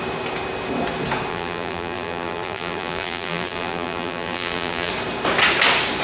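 Pages of a thick book being leafed through by hand: soft paper rustles and small clicks, with louder rustles near the end.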